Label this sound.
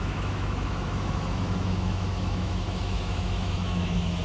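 tractor engine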